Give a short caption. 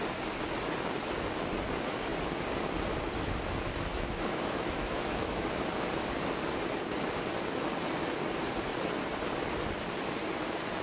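Steady heavy rain falling on grass and stone.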